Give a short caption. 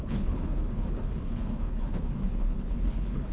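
Coach engine running steadily with a low drone, heard from inside the cabin.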